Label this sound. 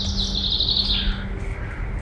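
songbird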